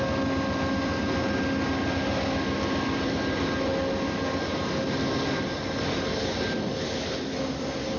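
Amtrak passenger train with its diesel locomotive running close by: a loud, steady engine drone with a low, evenly repeating throb under it.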